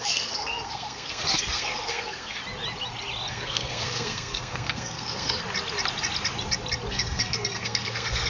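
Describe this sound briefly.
Wild birds calling.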